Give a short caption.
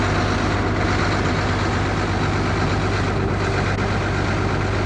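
A motor vehicle's engine running with a steady drone and a constant low hum, heard while moving along the track.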